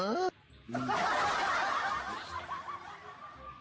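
A short rising glide, then a burst of laughter lasting about two and a half seconds.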